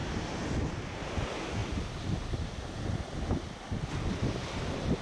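Waves breaking and surf washing up a sandy beach, with strong wind buffeting the microphone in gusts.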